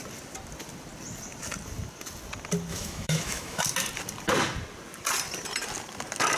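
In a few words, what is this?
bamboo sawing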